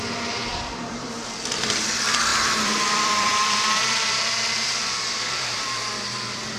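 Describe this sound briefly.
HO-scale model train running on the layout's track, its small electric motor whining over the hiss of metal wheels on the rails.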